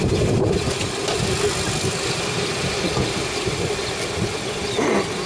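Engine of an internal-combustion Nissan hatchback running at low speed as the car reverses slowly away: a steady hum, with a few faint clicks.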